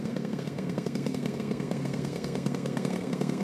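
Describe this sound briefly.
Gas engine of a radio-controlled Pitts Special model biplane running in flight, its pitch shifting as it manoeuvres.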